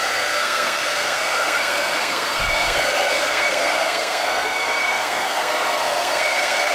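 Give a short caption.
Handheld hot-air dryer running steadily on one setting with a thin high whine over its rushing air, drying freshly brushed chalk paint on a wood cutout.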